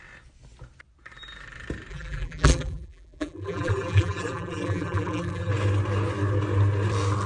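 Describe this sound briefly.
Stand mixer running with its dough hook kneading dough.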